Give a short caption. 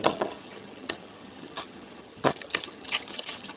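Cheap plastic puzzle cubes clicking and clattering as hands handle them and set them down on a wooden table.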